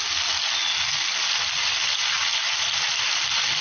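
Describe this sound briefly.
Steady sizzling of tomatoes in hot oil with salt-and-turmeric water just added, in a metal kadai.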